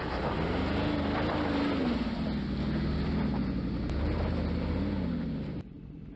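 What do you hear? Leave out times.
Mercedes-Benz G-Class V8 engine revving under load on a rocky off-road climb, its pitch rising and falling, over the scrabble of tyres spinning on loose dirt and stones.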